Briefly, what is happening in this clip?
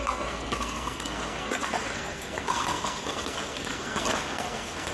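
Pickleball paddles hitting plastic balls.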